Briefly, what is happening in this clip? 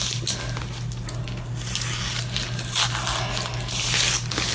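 Parcel packaging crinkling and tearing as it is slit open with an X-Acto knife, in irregular rustles with scattered sharp clicks.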